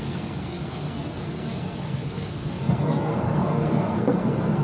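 Steady low mechanical rumble that gets louder about three seconds in.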